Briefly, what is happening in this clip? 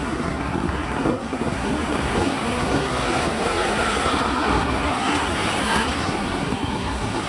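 Ambulance siren: a faint rising and falling wail mixed with wind and traffic noise.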